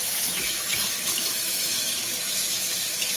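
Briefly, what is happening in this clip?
Kitchen faucet running steadily into a stainless steel sink while a stiff-bristled scrub brush works latex paint out of a wide paintbrush held under the stream, with a few sharp clicks.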